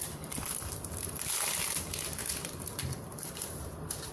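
Clear plastic wrapping crinkling and rustling as hands handle it, loudest about one and a half seconds in and dying down after about three seconds.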